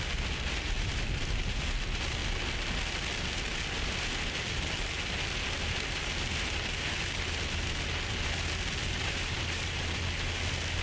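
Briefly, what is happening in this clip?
Heavy rain pelting a car's windshield and roof, heard from inside the cabin, with a steady low hum underneath.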